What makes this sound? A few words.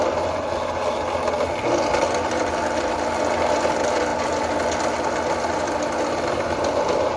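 drill press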